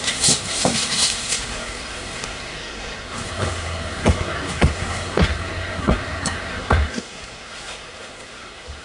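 A series of sharp knocks: two faint ones near the start, then about six stronger ones a little over half a second apart over a faint low hum, stopping about seven seconds in.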